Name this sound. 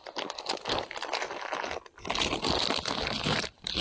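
plastic bag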